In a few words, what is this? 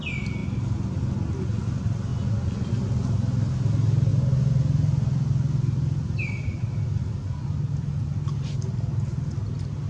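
vehicle engine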